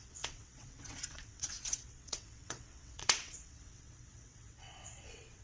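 Firewood crackling in a clay chula (mud stove): irregular sharp pops and snaps, the loudest about three seconds in.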